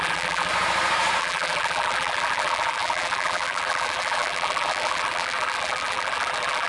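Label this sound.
motorcycle engine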